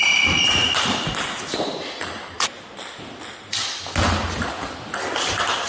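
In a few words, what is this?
table tennis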